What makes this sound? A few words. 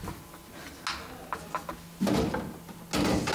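screwdriver and drawer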